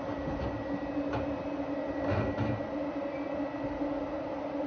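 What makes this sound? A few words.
hammer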